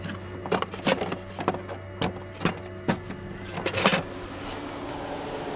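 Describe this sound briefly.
Portable power station running as backup power.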